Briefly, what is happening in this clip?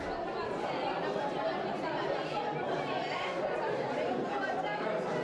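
Many people talking at once in a room, a steady, unbroken chatter of overlapping voices with no single speaker standing out.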